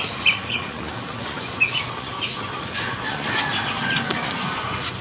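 White ducks feeding on grain scattered on a concrete floor: quick, irregular clicks and taps of bills picking up grain, with a few soft short calls from the birds.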